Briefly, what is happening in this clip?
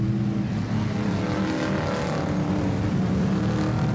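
Several vintage stock car engines running hard as the cars race around the oval. Their sound stays loud and steady.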